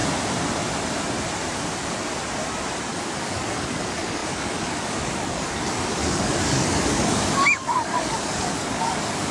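Breaking surf on a sandy beach: a steady rush of waves washing in around people wading. Near the end a short high-pitched voice call rises over it.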